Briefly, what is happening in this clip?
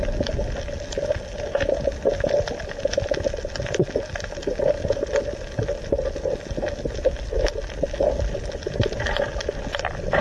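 Underwater sound picked up by a submerged camera: a muffled water rush and bubbling under a steady hum, with many scattered clicks and crackles.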